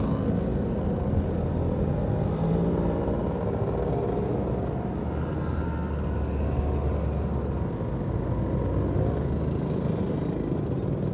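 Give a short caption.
A column of classic two-stroke Lambretta scooters running at low speed and riding past one after another. A steady mix of small engines.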